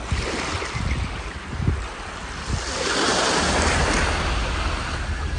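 Small waves of a calm Baltic Sea lapping and washing up a sandy shore, one wash swelling about halfway through and easing off, with low buffets of wind on the microphone early on.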